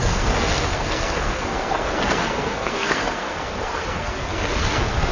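Wind buffeting the microphone over water washing along the hull of a small sailboat under sail, with no engine running. The noise is steady, heaviest in the low rumble.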